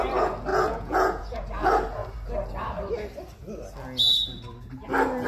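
A dog barking repeatedly, about two barks a second, with a short high squeal about four seconds in.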